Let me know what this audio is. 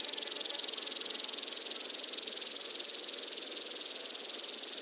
Sound effects > Animals
Grasshopper close up recording
Recorded with TASCAM DR100mk2 +rode stereo mic. in british park
ambience, crick, field, general-noise, soundscape